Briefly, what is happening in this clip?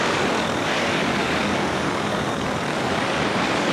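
Blade 400 electric RC helicopter in flight, heard from a camera on board: a loud, steady rush of rotor wash and wind over the microphone, with a faint high whine from the motor.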